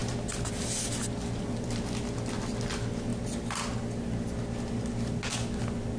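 Steady low room hum, like ventilation, with four brief rustling or handling noises; the sharpest is a click a little before three and a half seconds in.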